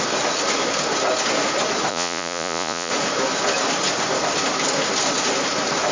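RISO 9050 high-speed printer running a print job, feeding sheets through to its finisher: a steady mechanical whir with a quick, uneven patter of light clicks from the paper handling.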